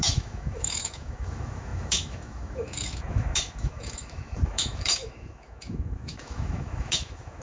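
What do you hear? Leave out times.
Hand ratchet wrench clicking in short runs with pauses between them, as the bolts holding the two halves of a GM 8.25 front differential case are backed out.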